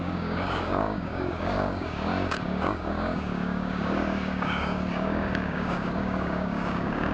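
Dirt bike engine running under way on a trail, its pitch rising and falling with the throttle, holding fairly steady through the middle and climbing again near the end.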